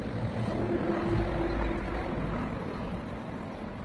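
A motor vehicle passing at a distance: its engine noise swells about a second in, then fades away.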